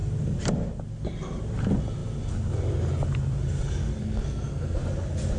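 A steady low rumble runs throughout. Over it, a few sharp knocks come from a metal storage cabinet as a towel is taken out, the clearest under a second in.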